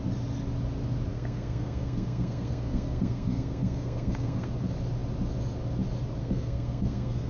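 Marker pen writing on a board: a run of short, faint strokes as words are written out, over a steady low hum.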